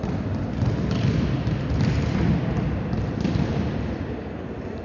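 Several volleyballs being hit and bouncing on the court floor at once, an irregular scatter of sharp slaps and thuds that echo in a large sports hall.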